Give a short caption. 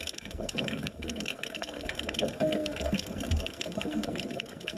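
Underwater sound picked up by a GoPro in its waterproof housing: a constant crackle of irregular clicks and knocks, with short low humming notes now and then.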